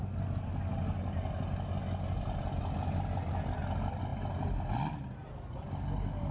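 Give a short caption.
Engine of a heavily lifted Chevrolet pickup truck running as the truck moves off slowly.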